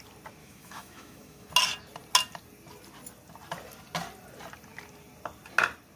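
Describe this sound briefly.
Hands rubbing a thick yogurt-and-spice marinade into a whole chicken in a steel bowl: wet squishing and handling.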